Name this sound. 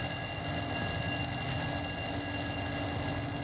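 crossing bell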